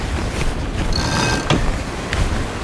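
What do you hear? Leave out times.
Storm wind on the microphone and the sea rushing past a sailboat's hull, a steady heavy rumble.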